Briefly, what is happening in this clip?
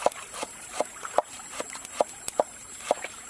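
A cleaver slicing green tomatoes on a thick wooden chopping board.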